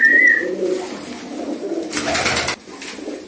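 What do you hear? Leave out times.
Fantail pigeons cooing, a continuous low murmur of overlapping coos.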